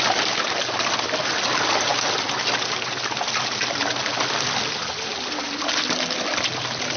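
A packed shoal of goldfish and other carp crowding and gulping at the water surface, making a constant crackling patter of small splashes and slurps.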